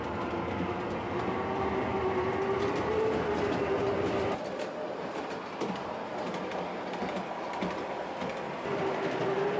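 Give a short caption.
O scale model CTA rapid transit train running on an elevated track: a steady electric motor whine that wavers slightly in pitch, over the running noise of wheels on the rails. The sound changes abruptly several times.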